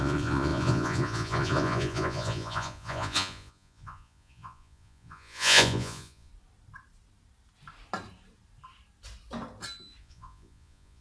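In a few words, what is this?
water tap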